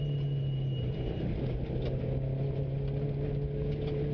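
Subaru rally car's flat-four engine running at a fairly steady speed, heard from inside the cabin, with tyre and gravel road noise underneath. The engine note dips briefly about a second in, then holds steady again.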